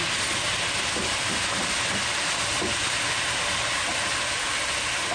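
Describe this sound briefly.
Pork and vegetables for jjajang sauce sizzling steadily as they stir-fry in a frying pan, with a few faint clicks of chopsticks stirring.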